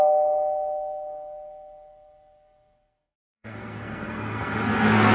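Two-tone doorbell chime, a ding-dong, ringing out and fading away over about three seconds. About three and a half seconds in, a vehicle approaches with a rising rush and a low engine hum, growing louder toward the end.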